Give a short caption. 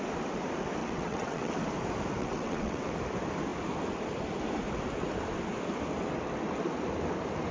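Creek rapids rushing steadily over rocks and boulders.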